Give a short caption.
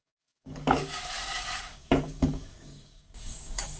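A steel spoon stirring and scraping dry lentils and whole spices as they dry-roast in a pan: the grains rattle and rasp against the pan, with sharp clinks of spoon on metal.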